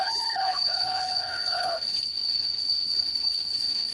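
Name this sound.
rooster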